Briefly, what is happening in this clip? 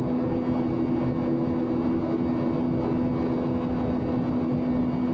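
Steady drone of an airliner's engines and rushing air heard inside the passenger cabin in flight, with a constant low hum over the noise.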